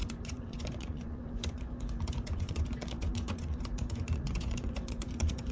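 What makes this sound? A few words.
keyboard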